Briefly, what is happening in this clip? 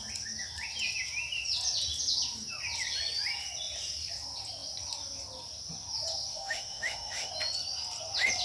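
Birds chirping and calling, many short rising and falling notes throughout, over a steady high-pitched insect drone.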